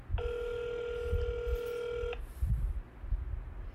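Telephone ringback tone heard over a phone's speaker: one steady ring lasting about two seconds that then cuts off, the sign of an outgoing call ringing at the other end. Low thumps of handling noise come before and after it.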